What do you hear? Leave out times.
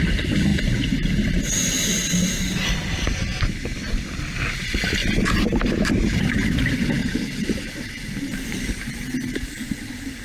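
A scuba diver's regulator heard underwater.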